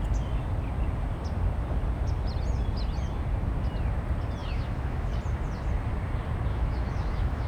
太湖, Kinmen County - At the lake
At the lake, Birds singing, Wind, In the woods
Zoom H2n MS+XY
福建省, Mainland - Taiwan Border, November 2014